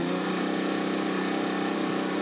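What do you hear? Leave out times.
Farm tractor's engine running at a steady speed, heard from inside the cab while it pulls a hay rake.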